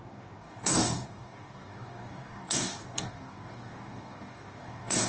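Hammer striking a chisel held on a small iron pendant blank on the anvil, cutting guide lines into the cold metal. Three sharp blows about two seconds apart, each with a short high metallic ring.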